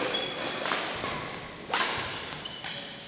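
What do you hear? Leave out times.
Badminton rackets striking the shuttlecock in a doubles rally.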